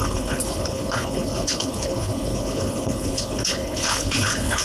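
Cashews and peanuts frying in sesame oil in a small pan: faint sizzling with scattered pops and ticks, growing busier near the end as a wooden spatula stirs them. A faint steady hum runs underneath.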